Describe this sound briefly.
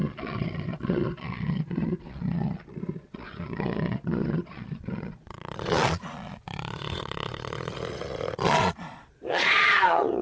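Big cat roaring and growling: a string of separate recordings joined with abrupt cuts.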